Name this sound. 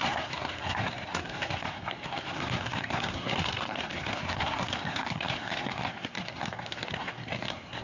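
keepnet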